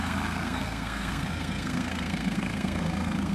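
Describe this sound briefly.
Light helicopter running with its rotor turning, a steady low rotor throb under the engine's whine.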